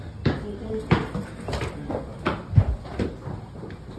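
Footsteps and thumps on a hard floor, about six irregular knocks over four seconds, over a low murmur of room noise.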